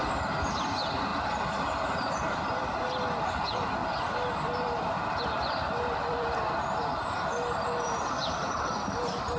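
Small birds chirping over a faint, steady background rumble. From about two and a half seconds in, a low short call repeats roughly twice a second.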